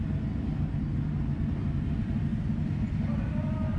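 Motorcycle engine running steadily with a low, even rumble.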